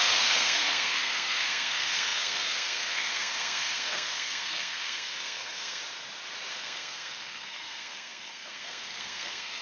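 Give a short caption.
Steam locomotive LMS Jubilee 45596 Bahamas letting off steam.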